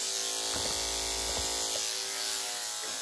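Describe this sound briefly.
Corded electric dog grooming clippers fitted with a #3¾ blade buzzing steadily as they shave through a curly coat.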